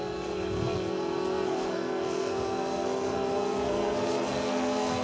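A 70 mm ten-blade electric ducted fan on a radio-controlled delta wing whining steadily in flight. It grows gradually louder.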